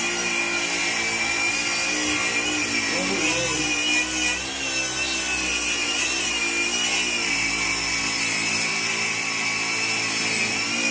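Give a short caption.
Makita SP001G 40V XGT brushless plunge-cut circular saw with a 165 mm blade, ripping lengthwise along a 45 mm thick timber on its guide rail.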